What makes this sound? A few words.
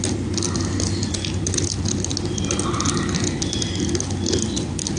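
footsteps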